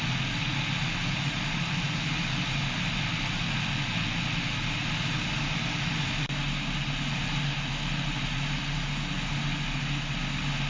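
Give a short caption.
An ultralight trike's pusher engine and propeller running steadily in flight, a constant low drone mixed with the even rush of air past the wing.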